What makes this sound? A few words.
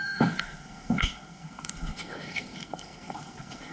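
timer alarm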